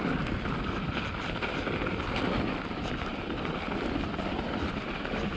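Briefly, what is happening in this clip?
Mountain bike ridden along a snowy forest trail: a steady rush of wind on the microphone and tyre noise, with a few sharp rattles and knocks from the bike over bumps.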